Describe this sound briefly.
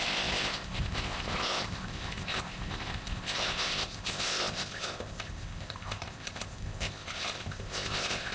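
A thin plastic shopping bag crinkling and rustling as it is handled and wrapped.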